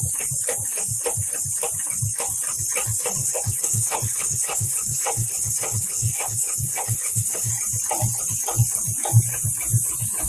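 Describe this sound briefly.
HighTex 71008R heavy-duty programmable bar tacking machine sewing a zigzag bar tack through thick climbing rope: a fast, even run of needle strokes over a steady hiss of compressed air from the needle cooler nozzle.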